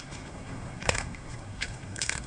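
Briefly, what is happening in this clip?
Small dog crunching dry kibble, a handful of sharp, irregularly spaced crunches as it bites and chews.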